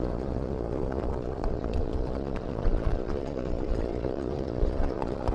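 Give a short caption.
Miniature ride-on train rolling along its track: a steady rumble of wheels on rail, with scattered sharp clicks.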